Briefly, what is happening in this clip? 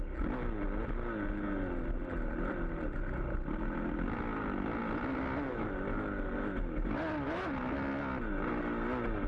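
Dirt bike engine revving up and dropping back over and over as the rider accelerates, shifts and slows around a motocross track, heard close up from on the bike.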